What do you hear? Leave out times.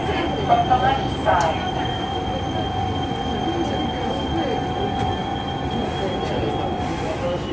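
Hankyu 7000 series electric train running, heard from inside the car above its circuit breaker.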